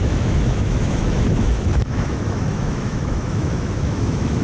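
Steep mountain-river whitewater rapid rushing loudly around a kayak, heard from the boat itself. A brief knock about two seconds in.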